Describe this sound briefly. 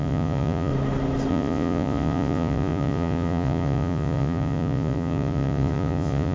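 Cockpit noise of a Beechcraft King Air B100's twin Garrett turboprop engines and propellers in flight: a loud, steady drone with a strong low hum and fainter higher tones, holding an even power setting.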